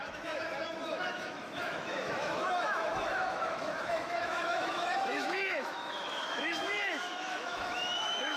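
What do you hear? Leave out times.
Men shouting cageside over a steady crowd din, several voices overlapping.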